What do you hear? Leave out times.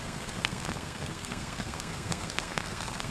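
Steady rain ambience with scattered sharp crackles from a fireplace.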